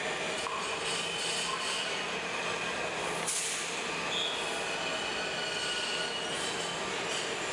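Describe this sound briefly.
Washington Metro subway trains in an underground station: a steady rumble with wheel squeal and motor whine that glides up and down in pitch, as a Breda 2000 series train pulls in and stops.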